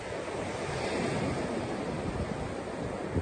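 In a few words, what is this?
ocean waves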